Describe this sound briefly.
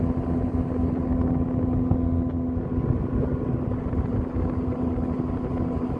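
Outboard motor driving an inflatable boat along a river at steady speed.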